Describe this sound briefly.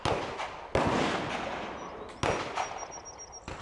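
Gunfire at a shooting range.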